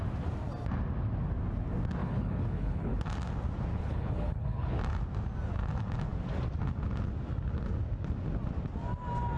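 Building implosion: demolition charges go off with a sharp blast, then a run of crackling booms over a continuous heavy low rumble, heard from a distance.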